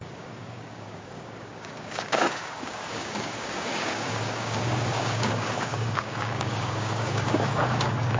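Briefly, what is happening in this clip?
Toyota pickup truck driving through a shallow rocky creek crossing: water rushing and splashing under the tyres.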